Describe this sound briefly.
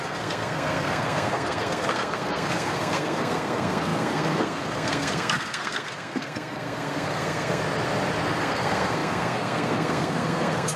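Kobelco hydraulic excavators working a pile of concrete rubble: a steady diesel engine hum under continuous crunching and cracking of broken concrete being crushed by the attachment.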